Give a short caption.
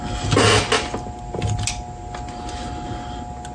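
Plastic wire-holding piece being worked into place on a cassette deck's tape transport mechanism: scattered light clicks and taps of small plastic and metal parts.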